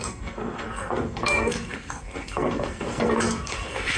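Ramen noodles being slurped in several short wet bursts, with a few light clinks of a spoon and chopsticks against the bowls.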